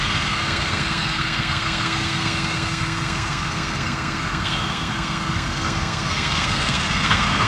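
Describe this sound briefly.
CLAAS self-propelled forage harvester running steadily at working load while it chops standing corn and blows the silage from its spout into a wagon.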